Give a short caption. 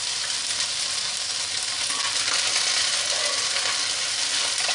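Diced chicken and tofu sizzling steadily as they fry in a frying pan.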